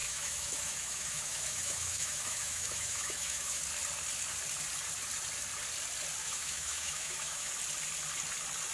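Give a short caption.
Steady trickle of running water at a koi pond.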